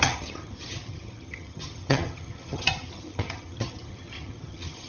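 Eating by hand from a steel plate: soft squishes and light taps as fingers break up sticky honey chicken and mix it into rice, with a louder knock about two seconds in.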